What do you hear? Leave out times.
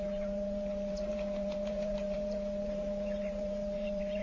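A steady low electrical hum with a higher steady tone above it, over which birds chirp.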